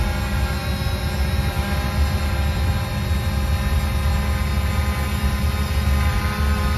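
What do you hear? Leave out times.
Quadcopter drone hovering overhead.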